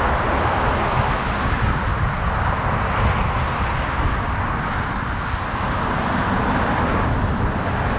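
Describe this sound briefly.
Steady wind rush and buffeting on the microphone of a bicycle-mounted camera while riding, mixed with the noise of road traffic passing alongside.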